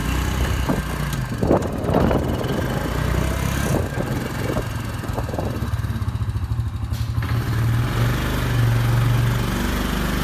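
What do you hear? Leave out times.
Four-wheeler (ATV) engine running as it is driven, with scattered knocks and rattles.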